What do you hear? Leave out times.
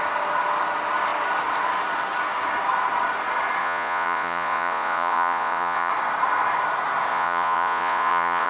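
HO-scale model passenger train rolling past, a steady even running noise of its wheels on the rails with a faint whine.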